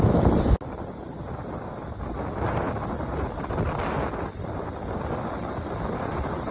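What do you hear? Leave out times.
Wind buffeting the microphone over the wash of small waves running up and back over wet sand.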